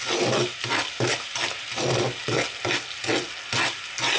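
Metal spoon stirring and scraping through bubbling melted sugar in a black frying pan, about two or three strokes a second over a steady sizzle. The sugar is being cooked down to caramel but is still pale and not browning.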